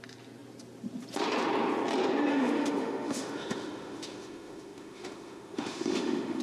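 Tennis ball struck by rackets in a rally on an indoor court: one sharp crack a little under one and a half seconds in, then fainter hits later, over a steady low hum.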